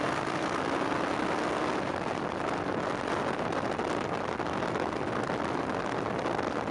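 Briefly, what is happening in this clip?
Harley-Davidson V-twin motorcycle engine accelerating.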